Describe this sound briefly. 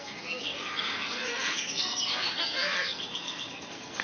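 Parrots and other aviary birds chirping and calling in a dense chorus, with short repeated calls. The sound comes in several stretches that cut in and out abruptly.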